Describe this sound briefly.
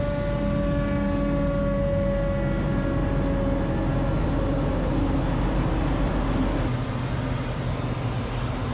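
Claas Jaguar 940 self-propelled forage harvester chopping maize, with a tractor and silage trailer running alongside: a loud, steady machine drone and whine.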